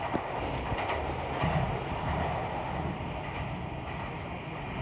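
Metro train running at speed through a tunnel, heard from inside the car: a steady rumble and rail roar with a few sharp wheel clicks over the track.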